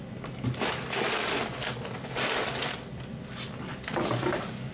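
Crumpled brown kraft packing paper rustling and crinkling in several swishes as it is handled, with a few sharp knocks of cardboard on the table.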